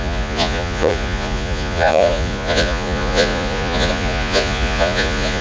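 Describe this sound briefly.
Light, irregular clicks and knocks of a plastic measuring jug and a glass mixing bowl being handled while batter is mixed, over a steady low hum.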